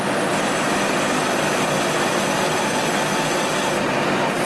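Colchester lathe running with a flat hand file held against the spinning cast-iron cylinder, giving a steady, even hiss.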